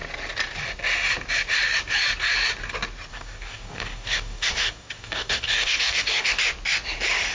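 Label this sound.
sanding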